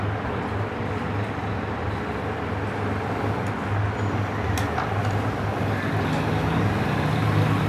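Steady low background rumble with a pulsing hum, and a single light click about four and a half seconds in.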